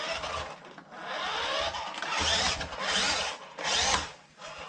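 Vintage Nikko 1/18-scale Porsche 956 RC car's small electric drive motor and gears whirring in several short bursts, the pitch rising and falling with each burst as the car is driven back and forth on a tabletop. The car runs again but is not yet steering.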